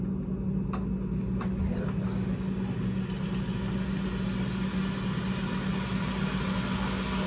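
Beef browning in a skillet, sizzling with a steady hiss over a steady low hum, with a couple of faint clicks about a second in.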